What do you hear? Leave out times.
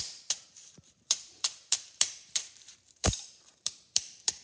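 A small hammer striking a hard-candy lollipop sealed in a plastic zip-top bag on a tile floor, cracking the candy into pieces.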